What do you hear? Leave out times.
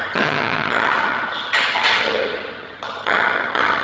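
Table tennis ball clicking off paddles and the table in several quick rallies, ringing in a reverberant hall, with short lulls between points.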